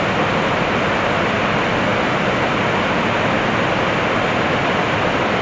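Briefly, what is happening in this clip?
Steady rushing noise on the flight deck of an Airbus A321 in flight: the even hiss of air streaming past the cockpit together with the ventilation, unchanging throughout.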